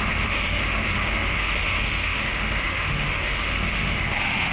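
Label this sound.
bus engine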